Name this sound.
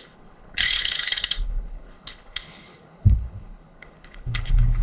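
ratchet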